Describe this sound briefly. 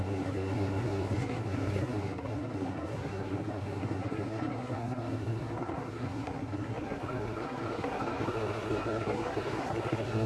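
Diesel locomotive D.4532's engine running steadily under power while the train moves, a loud low drone with wind rushing over the microphone.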